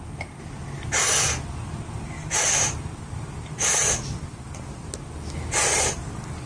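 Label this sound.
child blowing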